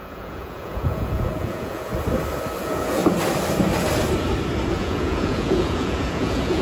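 Electric locomotive hauling an intermodal freight train out of a tunnel and past at speed: the low rumble swells sharply about half a second in as the train emerges, with a brief hiss as the locomotive goes by, then the steady rolling rumble and clatter of container wagons.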